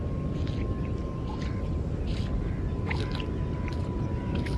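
Steady low rumble of wind on an outdoor microphone, with scattered faint short high chirps and clicks and a thin faint tone that slowly falls in pitch.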